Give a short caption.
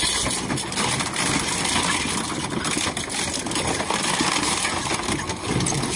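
Industrial refrigerator shredder running, its cutters tearing and crushing a refrigerator's sheet-metal cabinet and foam insulation: continuous grinding and crunching with metallic clatter, in louder and quieter stretches.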